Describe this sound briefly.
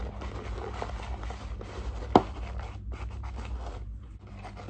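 A damp paper towel and fingers rubbing and wiping the outside of a clear plastic orchid pot to clean off charcoal dust, a run of scratchy scraping on plastic. A single sharp tap.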